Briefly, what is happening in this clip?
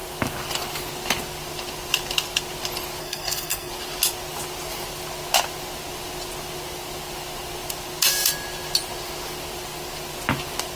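Polaroid 180 folding camera being handled: irregular sharp metallic clicks and snaps as the lens standard is pulled out on its bellows and latched, and as the lens is worked.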